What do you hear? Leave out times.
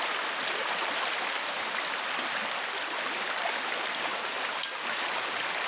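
Shallow stream rushing steadily over rocks and small rapids.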